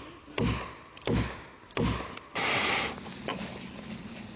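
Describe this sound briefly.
Hammer blows on a felling wedge in the cut of a tree that is holding and will not fall: six sharp strikes, evenly spaced.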